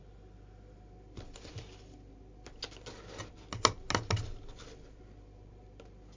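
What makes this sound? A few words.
paintbrush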